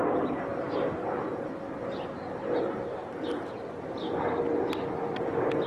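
Outdoor street noise: a steady engine hum drifting slightly lower in pitch, with faint short chirps. It drops away suddenly about five and a half seconds in.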